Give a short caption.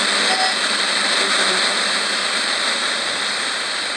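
Radio static hissing as the tuning knob is turned by hand, sweeping the dial between stations. A faint steady high whistle runs under the hiss, and short faint tones break through here and there.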